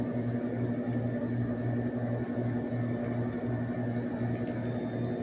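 Steady low electrical hum from a running appliance, its lowest note pulsing about twice a second.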